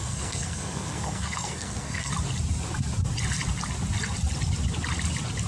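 Shallow muddy pond water splashing and trickling as a man wades through it and reaches in to pick snails, with scattered small splashes over a steady low rumble and one dull thump about halfway through.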